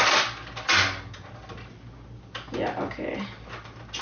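Nerf N-Strike Elite Crossbolt's plastic pump-action priming handle being worked. Two sharp clacks about a second apart, then quiet.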